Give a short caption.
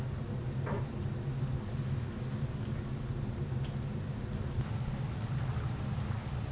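Breaded croquettes deep-frying in a commercial fryer, the oil sizzling steadily over a constant low hum.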